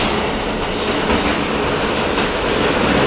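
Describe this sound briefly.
Alstom-built R160A New York City subway train running along the track.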